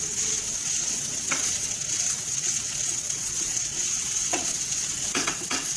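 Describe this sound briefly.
Wooden spatula stirring basmati jeera rice in a hot non-stick pan.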